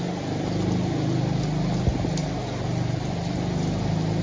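Steady rain hissing, under a stronger low droning hum that wavers slightly in pitch; a faint tick about two seconds in.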